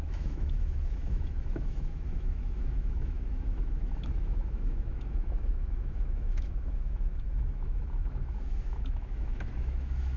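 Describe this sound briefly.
Jeep Gladiator Rubicon driving slowly over a rough dirt trail: a steady low engine and drivetrain rumble that swells at times.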